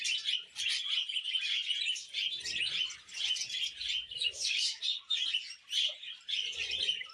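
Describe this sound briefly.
A pair of budgerigars chattering and warbling: a fast, continuous, high twitter of chirps with short pauses now and then.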